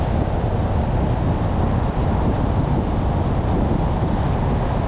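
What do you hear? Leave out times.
Car driving on a city street: steady road and engine noise with wind buffeting the microphone.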